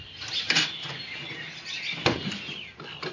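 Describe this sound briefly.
Sharp clicks and taps of small metal parts handled as a throttle cable's threaded adjuster is fitted into a steel bracket.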